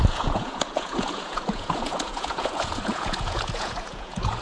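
River current running over rocks, with scattered splashes as a small hooked fish thrashes at the surface while it is reeled in.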